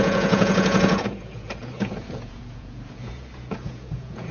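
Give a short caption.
Brother electric sewing machine stitching a straight-stitch hem.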